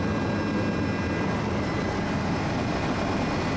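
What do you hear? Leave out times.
Cabin noise of a Bell 407 helicopter heard from the front seat. Its single Rolls-Royce 250 turboshaft engine and rotor run steadily, giving a constant low drone with thin whining tones above it.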